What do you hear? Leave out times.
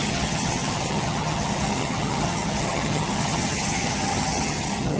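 Indian Railways MEMU electric multiple unit coaches rolling past close by at speed: a loud, steady rush of wheels on rail.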